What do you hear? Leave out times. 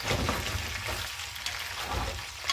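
Cooking oil sizzling steadily in a saucepan on the stove, with scattered pops and clicks.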